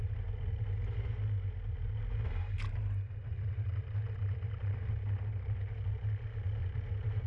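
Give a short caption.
Kawasaki 650SX stand-up jet ski's two-stroke engine running under way, mixed with the rush of water and spray against the hull. It is heard as a heavy, steady low rumble.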